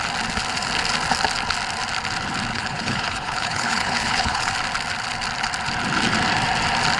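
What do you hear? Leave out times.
Skis running through deep powder snow, with wind rushing over the action camera's microphone during a downhill run.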